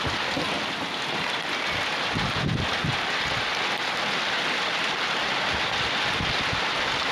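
Hailstones falling thickly onto grass and paving slabs, a steady dense pattering of countless small impacts, with a low thump about two and a half seconds in.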